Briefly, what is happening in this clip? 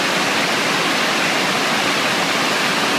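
Steady, even background hiss.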